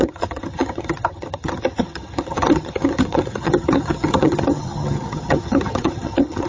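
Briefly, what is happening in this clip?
Hands splashing and scooping wet leaves out of shallow floodwater over a street drain: a dense run of quick, irregular splashes and wet slaps.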